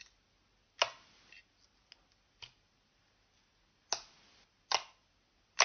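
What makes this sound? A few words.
slime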